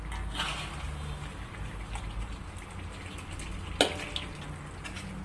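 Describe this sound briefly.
Spatula stirring thick, oily rendang in a metal wok: wet scraping and squelching.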